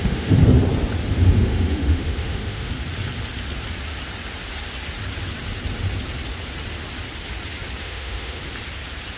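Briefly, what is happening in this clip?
Heavy rain pouring steadily in a thunderstorm.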